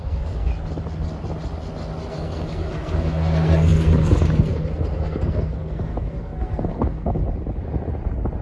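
Chairlift running: a steady low hum from the haul rope and tower sheaves, loudest about halfway through, with a few scattered knocks near the end.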